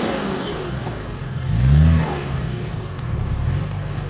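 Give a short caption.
Nissan Patrol 4x4 engine idling and revving hard in repeated bursts as it struggles to climb a steep dirt slope.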